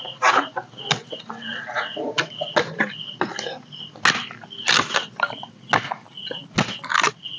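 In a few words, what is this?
wood chopping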